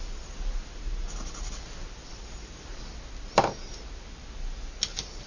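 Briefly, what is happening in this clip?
Charcoal drawing on sketchbook paper: soft, faint scratching and rubbing as the charcoal is blended by fingers and worked with a drawing tool.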